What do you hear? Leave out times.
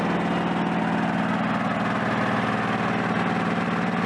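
Home-built compact tractor's engine running steadily at a constant speed. The sound dips briefly in loudness a few times.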